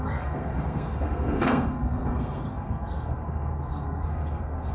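A playground glider swing in motion: a brief creak from its pivots at the start, then one sharp knock about one and a half seconds in, over a steady low rumble.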